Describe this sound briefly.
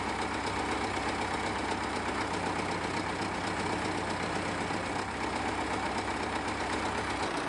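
Old crawler bulldozer's engine running steadily as the machine pushes a timber pole upright with a boom on its blade.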